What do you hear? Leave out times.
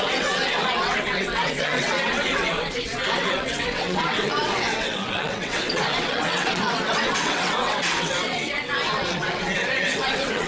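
Many people talking at once in pairs and small groups: a room full of overlapping conversations, with no single voice standing out.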